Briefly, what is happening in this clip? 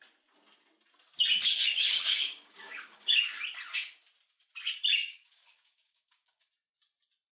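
A flock of budgerigars chirping and chattering in bouts broken by short pauses.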